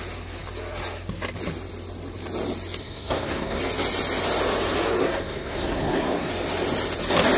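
Homemade cardboard-box seismograph being shaken by hand: cardboard and the paper strip inside rustle and rattle unevenly, swelling and easing. A steady low hum sits underneath.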